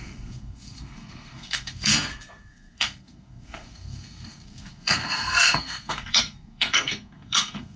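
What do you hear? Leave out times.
Metal clanks and clicks of a socket and breaker bar working the crankshaft pulley bolt on a Subaru EJ257 boxer engine.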